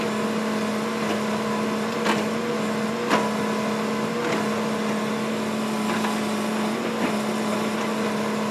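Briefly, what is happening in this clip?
Crawler bulldozer's diesel engine running with a deep steady rumble.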